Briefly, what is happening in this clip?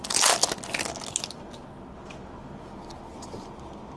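Foil wrapper of a Panini Chronicles Baseball trading-card pack crinkling and crackling as it is opened by hand.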